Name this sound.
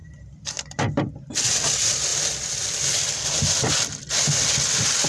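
handling noise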